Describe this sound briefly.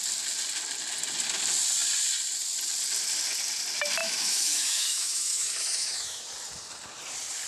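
Crushed stone chips pouring and sliding off the back of a truck onto a pile.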